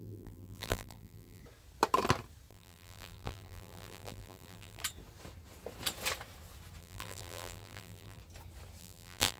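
Light clicks and knocks of eating utensils against dishes, scattered unevenly, with a short cluster of louder knocks about one and a half seconds in and a single sharp knock near the end.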